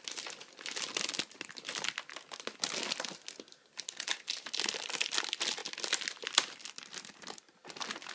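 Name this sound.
plastic bag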